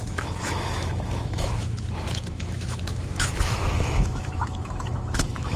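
Water lapping and trickling at the shoreline, with many small irregular splashes and clicks over a steady low rumble.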